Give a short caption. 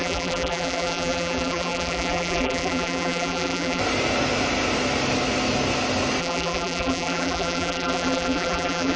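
Hand-held hair dryer blowing steadily.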